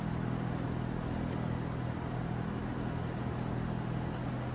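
A steady, unchanging machine hum with a low drone.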